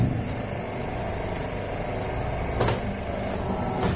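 Double-die paper plate making machine running with a steady hum, with a sharp clunk just after the start and another near three seconds in as the dies press and release.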